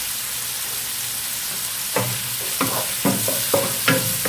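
Shrimp, garlic, shallots and chillies sizzling in oil in a nonstick wok. From about one and a half seconds in, a wooden spatula scrapes and knocks against the pan again and again as the food is stirred.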